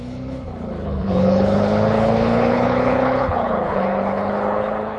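A 1991 Chevrolet Corvette's V8 under hard acceleration, the engine note climbing in pitch and dropping back several times as it shifts up through the gears.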